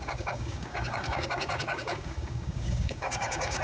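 A scratch-off lottery ticket being scratched with a small flat tool, in quick short strokes across the coating. The scratching pauses briefly about halfway through.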